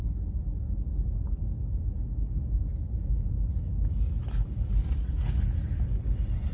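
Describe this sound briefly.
Car engine idling, a steady low rumble heard from inside the cabin.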